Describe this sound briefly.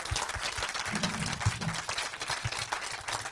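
Audience applauding: many hands clapping.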